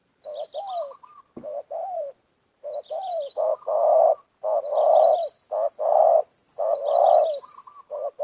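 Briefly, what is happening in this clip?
Spotted doves cooing: repeated short coo phrases with brief pauses. Thin high chirps from small birds run through it.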